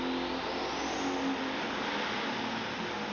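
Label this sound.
tractor engine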